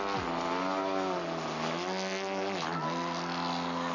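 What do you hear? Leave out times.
ZDZ gasoline engine of a 39% Laser Z2300 aerobatic RC plane in flight, its pitch rising and falling with the throttle through the manoeuvres.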